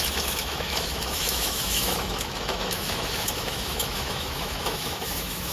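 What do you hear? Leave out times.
Heavy rain falling on a car's roof and windows, heard from inside the cabin as a steady wash of many small taps over the car's low hum.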